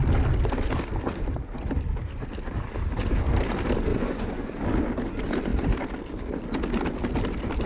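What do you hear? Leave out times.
Mondraker Crafty electric mountain bike riding down a dry, rocky trail: tyres crunching over gravel and loose stones, the bike rattling and knocking over the bumps, and wind rumbling on the microphone.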